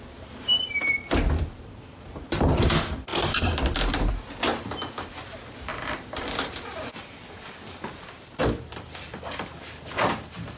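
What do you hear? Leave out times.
A door being handled, opening and closing, among scattered knocks and thumps.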